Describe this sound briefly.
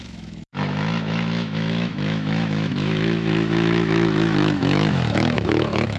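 ATV engines revving hard under load as quads climb a steep grassy hill, the pitch rising and falling with the throttle.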